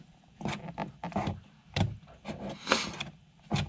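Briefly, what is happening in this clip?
A hand pressing and rubbing a plastic mounting bracket onto its adhesive on a windowsill over a cardboard template.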